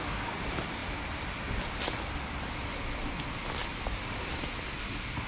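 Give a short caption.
Steady low rumble of road traffic.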